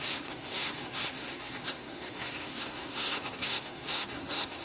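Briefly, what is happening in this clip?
A rag rubbing over a small metal lock ring in a run of uneven wiping strokes.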